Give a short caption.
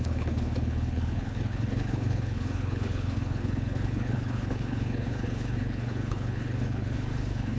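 An ATV's engine running steadily, a low drone, as the quad rides along a trail.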